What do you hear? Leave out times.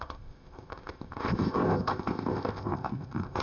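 Small cardboard blind box handled on a wooden tabletop: light taps, scrapes and rustles of cardboard.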